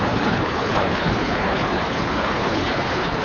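Steady rush of ocean surf breaking on a sandy beach.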